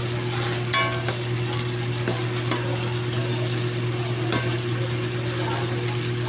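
Chicken adobo sizzling as its sauce reduces in a metal pan, stirred with a wooden spatula that scrapes and knocks against the pan, with one sharp ringing knock about half a second in and a few lighter ones after. A steady low hum runs underneath.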